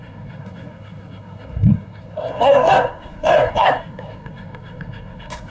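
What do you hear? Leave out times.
A dog panting.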